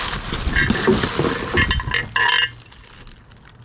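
Bubble wrap crinkling and rustling as hands dig through wrapped ceramic figurines in a plastic tote, with a few sharp knocks and short ringing tones. It goes much quieter about three seconds in.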